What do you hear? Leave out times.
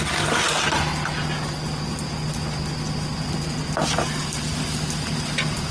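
Scattered soft clicks and rustles of hands working gear at a smoker, over a steady low hum.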